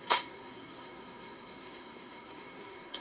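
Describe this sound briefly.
Fluffy powder brush sweeping bronzer across the cheek.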